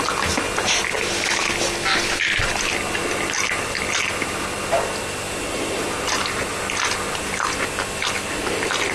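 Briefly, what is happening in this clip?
Chow Chow gnawing a hard chew stick.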